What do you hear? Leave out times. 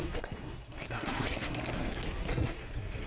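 Mountain bike descending a rocky dirt trail at speed: tyres rolling over dirt and stones and the bike rattling, with several sharp knocks over bumps. Wind buffets the microphone throughout.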